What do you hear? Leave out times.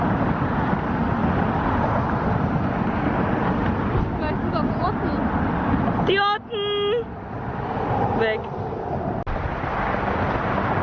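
Strong wind on the microphone mixed with steady road traffic going by close alongside.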